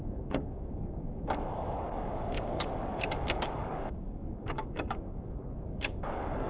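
Metal door handle and latch being worked: about a dozen sharp clicks and rattles in irregular bunches, thickest in the middle. A steady low hiss underneath drops out and comes back.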